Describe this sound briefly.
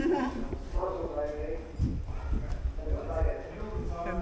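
Indistinct voices talking in a brick-vaulted room, with scattered short knocks and clatter from movement around the serving counter.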